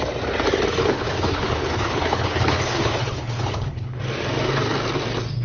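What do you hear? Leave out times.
Electric drive motors of a 4x4 RC stunt car whirring as it drives about, with its roller wheels rolling over dirt and concrete. The whir cuts out briefly a few times.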